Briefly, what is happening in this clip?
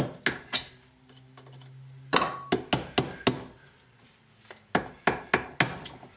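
Hammer tapping a screwdriver driven behind the rubber tailshaft seal of an NV3500 five-speed transmission to pry the seal out. The taps come in quick bursts of several sharp knocks, with pauses between.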